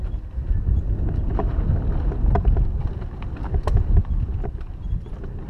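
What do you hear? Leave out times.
Mountain bike riding over a rocky dirt trail: steady wind rumble on the microphone, with scattered clicks and rattles from the tyres on loose stones and the bike jolting over bumps.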